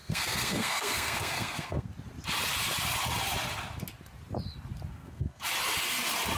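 Small crawler bulldozer climbing steel loading ramps onto a truck bed: engine running and tracks clanking on the ramps, in rough rushes of noise with irregular knocks, broken by short lulls about two seconds in, around four to five seconds in, and near the end.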